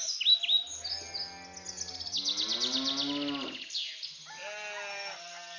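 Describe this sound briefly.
Animal calls: several long, wavering bleats over rapid, repeated high bird chirps.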